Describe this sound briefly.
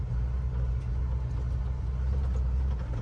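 Tractor engine running steadily, heard from inside the cab.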